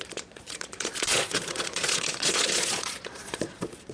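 Plastic sleeve and paper sticker sheets crinkling in irregular bursts as they are handled and slid apart, busiest in the middle.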